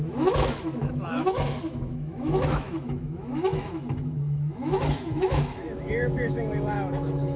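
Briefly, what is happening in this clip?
A high-performance car engine runs at a steady fast idle and is revved in repeated short blips, each one rising and falling in pitch.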